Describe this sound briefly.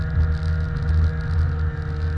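Compact dirt-track race car's engine heard from inside the cockpit, running hard and loud with its pitch rising and falling slowly.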